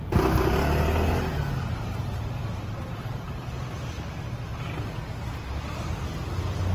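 Small engine of a Honda PCX motor scooter running at low speed on a test ride, a steady low hum that grows louder near the end as it comes closer.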